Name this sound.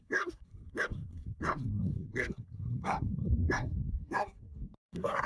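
dog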